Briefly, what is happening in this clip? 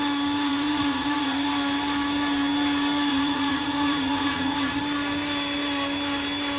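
Electric blender with a glass jar, its motor running at a steady high speed as it blends a chocolate shake, one even hum with overtones.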